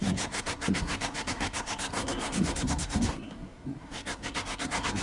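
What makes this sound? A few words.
scrubbing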